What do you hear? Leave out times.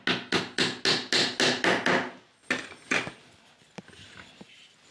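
Wooden mallet tapping the slats of a wooden lattice window together into their joints during a dry fit.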